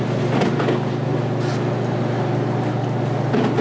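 A loud, steady low mechanical hum with faint voices in the background.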